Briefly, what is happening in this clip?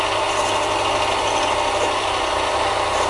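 Mini lathe running at a steady speed.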